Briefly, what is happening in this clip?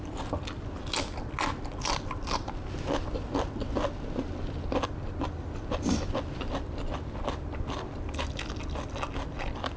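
A person chewing and biting crisp food, a spicy pounded salad with raw vegetables, with many short sharp crunches scattered throughout.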